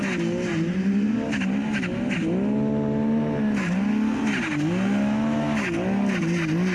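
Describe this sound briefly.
2018 Arctic Cat King Cat snowmobile's two-stroke engine, fitted with a Precision EFI 290 hp kit, revving up and down continually under throttle while riding through deep powder.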